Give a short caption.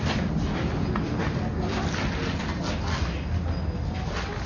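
Indistinct voices of several people talking in the background.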